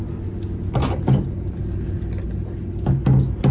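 Plastic spoons knocking and scraping against plastic Jell-O cups as the Jell-O is scooped out: a few short clicks and knocks, the loudest near the end.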